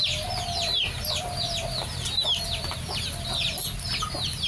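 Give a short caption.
A chicken clucking softly as it pecks about.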